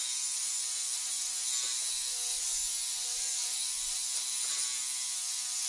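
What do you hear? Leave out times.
DeWalt 20V Max cordless angle grinder with a wire cup brush running against aluminum trim. A steady motor whine sits under a loud hiss of wire scrubbing metal as the oxidized surface is brushed to a bright satin finish.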